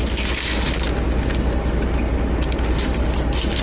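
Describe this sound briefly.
A steady low rumble with scattered light rustling and clicks, the handling noise of looking up a passage.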